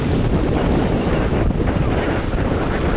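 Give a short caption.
Strong wind buffeting the camcorder microphone over the rush of breaking waves and rough sea around a small sailing boat in heavy weather.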